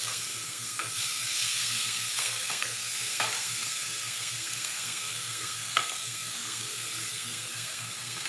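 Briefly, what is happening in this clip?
Chicken pieces sizzling on a ridged grill pan over a portable gas stove: a steady hiss, with a few sharp ticks.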